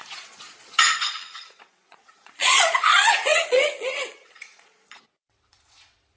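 Cutlery and dishes clatter against a plate, then a person laughs loudly in repeated bursts for about two seconds.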